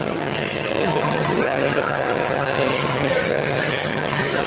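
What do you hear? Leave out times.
Several young people talking and calling out in a large sports hall, with balls bouncing and thudding on the court floor throughout.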